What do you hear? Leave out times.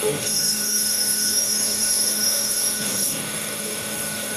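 CNC router spindle running, its cutter milling a carbon-fibre forend turning on a rotary axis.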